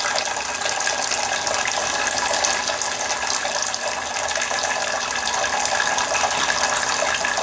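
Hot water streaming from a Bunn drip coffee maker's brew head into a glass carafe, a steady splashing trickle. It is brewing a pot of plain water to rinse the descaling cleaner out of the machine.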